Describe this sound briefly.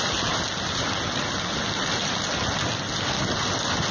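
Intense rainfall pouring steadily, an even, unbroken hiss.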